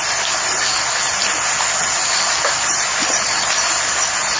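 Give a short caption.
Night insects calling.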